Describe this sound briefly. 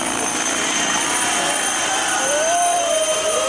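Radio-controlled MD 500 scale model helicopter in flight: a steady high whine from its motor and rotors.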